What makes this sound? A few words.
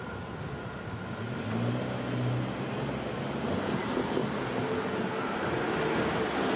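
level crossing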